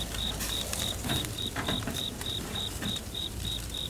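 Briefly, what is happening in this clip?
Crickets chirping: a high-pitched, even, rapid pulse that keeps going without a break, with scattered sharp crackles and pops over it.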